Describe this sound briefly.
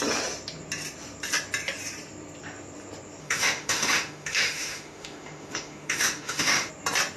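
A metal fork clinking and scraping against a stainless steel plate while eating, in irregular clusters of sharp clicks and short scrapes with quieter gaps between.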